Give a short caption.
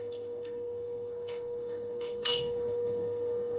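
A steady, pure mid-pitched tone that holds unchanged.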